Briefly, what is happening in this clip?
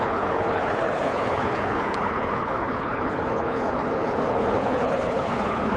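Amtrak passenger train passing close by.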